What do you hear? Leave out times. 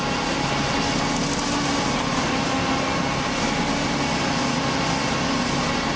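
Heavy truck engine running steadily, the sound given to a cement mixer truck.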